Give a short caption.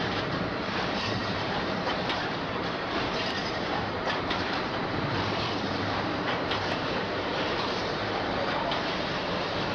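Barrier wire mesh welding machine running.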